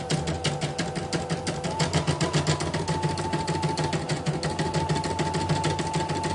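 CNY portable embroidery machine stitching at a rapid, even rhythm, with a steady whine that shifts in pitch a couple of times. It is running smoothly on a new motor and power supply, its unstable-speed fault cured.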